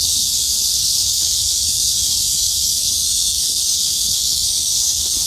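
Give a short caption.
A steady, high-pitched chorus of insects buzzing and shrilling in the park trees, with an unchanging low rumble underneath.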